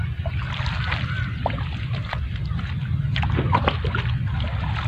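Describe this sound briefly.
Wet soil being dug and shifted with a hoe in a shallow flooded irrigation channel: scattered splashes, plops and scrapes of mud and water, over a steady low background noise.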